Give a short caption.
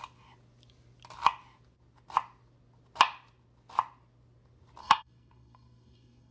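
Kitchen knife mincing a shallot on a cutting board.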